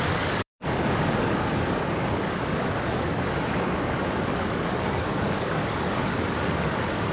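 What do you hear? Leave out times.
Waterfall: a steady rush of falling water.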